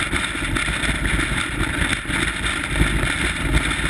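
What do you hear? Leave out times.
Steel runners of a 1939 bobsleigh running over the ice of a bob track at speed.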